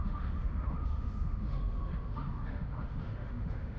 Helsingforser Str., Berlin - square ambience
Berlin Friedrichshain, square ambience in the neighbourhood of an urban gardening project, warm and sunny late winter early afternoon
(Sony PCM D50, Primo EM172)
Berlin, Germany, 16 February 2019